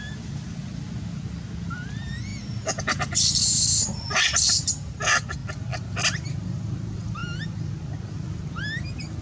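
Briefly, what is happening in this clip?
Animal calls.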